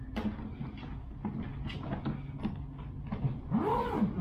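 Hard-shell carry-on suitcase being handled and tipped over, with light clicks and knocks from its shell, handle and spinner wheels. Near the end comes a brief sound that rises and then falls in pitch.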